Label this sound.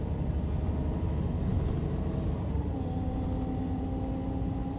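bus engine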